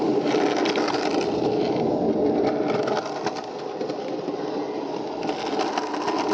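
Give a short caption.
Skateboard wheels rolling, heard from a camera mounted on the board: a steady close rumble with rattling and scattered clicks.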